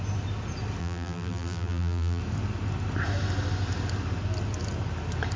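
A hooked pick tool clicking and scraping faintly against metal as it works the crankshaft position sensor's O-ring out of the iron engine block, over a steady low background hum.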